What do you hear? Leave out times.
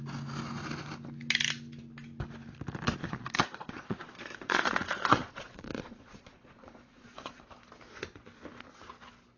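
Cardboard shipping box being opened by hand: a snap-off utility knife slicing packing tape, tape tearing, and cardboard flaps scraping and rustling, with scattered clicks and knocks.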